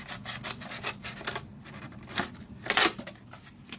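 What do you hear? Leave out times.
Scissors cutting through a polystyrene foam food box: irregular snips and scraping as the blades close through the foam. A low steady hum runs underneath.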